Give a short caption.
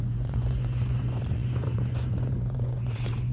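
British Longhair mother cat purring steadily while nursing her newborn kittens.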